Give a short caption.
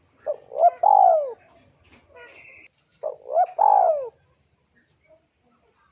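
Spotted dove cooing.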